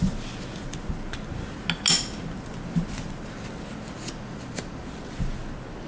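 Light handling sounds of craft supplies on a wooden table: a card shifting, soft taps, and one sharp click about two seconds in as a small plastic ink pad is handled.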